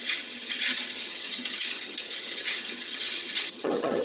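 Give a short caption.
Pesto sauce sizzling in a hot frying pan as a spoon scrapes and clinks against the pan.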